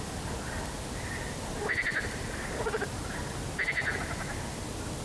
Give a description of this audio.
We came home from a lovely meal in Amsterdam and, as it was a nice warm evening, decided to take a stroll around the neighbourhood. Not far from our place, we heard this amazing sound, so I ran back to get my recorder, and Mark and I stood for a good 20 minutes or so listening to the frogs and all their awesome voices. Recorded with EDIROL R-09 onboard mics, sorry it's a bit hissy.